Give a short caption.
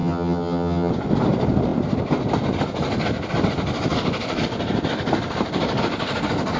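Steam-hauled passenger train running along the line, heard from a carriage window: a steady rumble and rattle of the coach wheels on the rails, mixed with wind rushing over the microphone.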